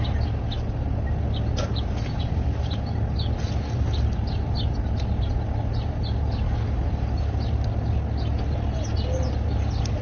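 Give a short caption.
Birds chirping again and again over a steady low machine hum.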